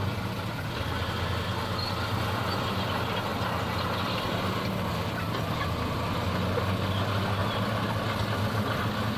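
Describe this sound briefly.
Diesel engines of heavy earthmoving machinery (a bulldozer and dump trucks) running steadily, their pitch shifting a little now and then.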